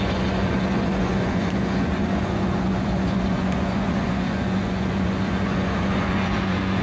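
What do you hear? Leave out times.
Eurocopter EC130 B4 helicopter running on the ground at idle after landing, its Turbomeca Arriel turboshaft and rotors making a steady hum with a few held low tones.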